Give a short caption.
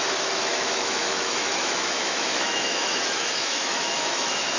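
CNC band saw running and cutting through a stack of wooden boards along a curved line: a steady, loud machine whirr.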